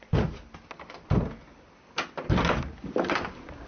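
Interior door being banged and shoved: two loud thuds about a second apart, then several lighter knocks and bumps.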